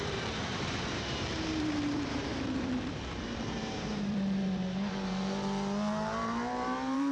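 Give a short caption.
Kawasaki ZX-10R's inline-four engine on a fast track lap, heard from on board.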